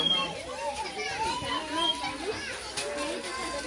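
A crowd of children talking and calling out at once, their high voices overlapping in a continuous hubbub.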